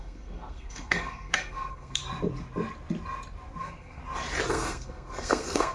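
Close-up eating by hand: fingers working rice on a steel plate with a few sharp clicks, then a mouthful taken and chewed with smacking mouth sounds, loudest in two stretches near the end.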